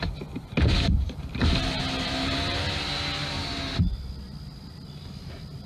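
Ford Mustang electric power window in operation: a click, a knock about half a second in, then the window motor runs steadily for about two seconds and stops with a clunk as the glass reaches its end of travel.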